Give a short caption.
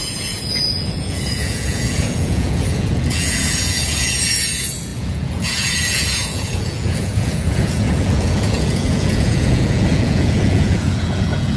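Freight train boxcars rolling past on steel wheels with a steady low rumble.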